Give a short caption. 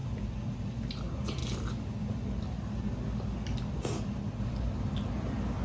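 A ceramic soup spoon clinks against a small porcelain bowl, mixed with the slurping of ramen broth and noodles.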